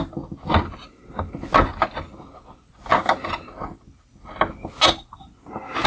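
Small screwdriver prying and scraping at the retaining tabs inside a hard plastic toy vehicle body, giving about six sharp, irregular clicks and knocks as the tabs are worked to spread them apart.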